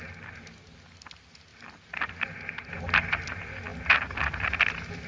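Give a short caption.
Hoofbeats of a horse cantering under saddle on soft arena dirt.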